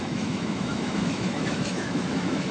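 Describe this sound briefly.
A long string of freight tank wagons rolling past at steady speed. The wheels keep up an even rumble on the rails, with frequent short clicks throughout.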